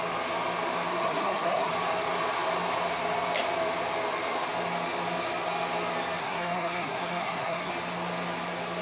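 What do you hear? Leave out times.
A steady machine hum with a low drone that holds unchanged throughout.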